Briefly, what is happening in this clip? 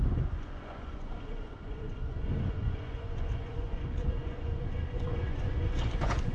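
Street traffic noise.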